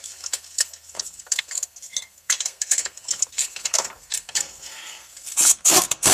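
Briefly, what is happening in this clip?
Hammer striking the rear strut's lower mounting bolt to drive it out of the knuckle: sharp metallic knocks in several bursts.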